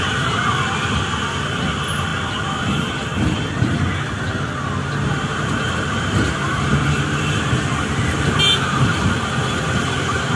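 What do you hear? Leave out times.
Police escort sirens wailing, several at once with overlapping rising and falling tones, over the steady engine and road rumble of a motorcycle convoy.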